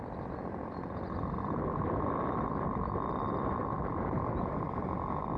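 Wind buffeting the microphone: a steady rumble that grows louder about one and a half seconds in, with faint high bird chirps.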